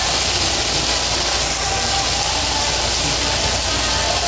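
Chicken pieces sizzling on a hot flat-top griddle: a steady hiss.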